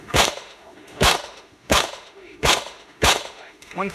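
Five handgun shots fired in a string, about one every three-quarters of a second, with a voice starting right at the end.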